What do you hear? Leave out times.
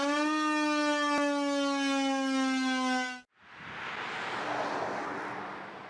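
Federal Signal 2001-130 electromechanical warning siren winding up to a loud, steady tone on a test run.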